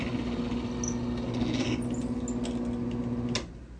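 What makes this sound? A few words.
drill press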